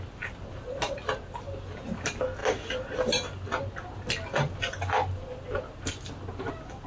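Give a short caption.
Chopsticks and a spoon clicking and scraping against a ceramic plate while gathering the last of the fried rice, with crunchy chewing of pork cartilage.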